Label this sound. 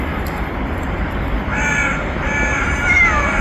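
bird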